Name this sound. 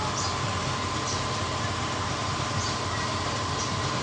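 machine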